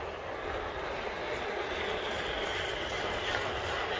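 Wind buffeting the microphone over a steady rush of road noise while riding along a paved road. A faint whine rises slowly in pitch through the second half.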